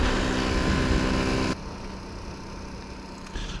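Honda C90 Cub's small single-cylinder four-stroke engine running at road speed under loud wind rush on a helmet microphone. Not quite two seconds in the level drops abruptly to a quieter, steady engine hum with much less wind.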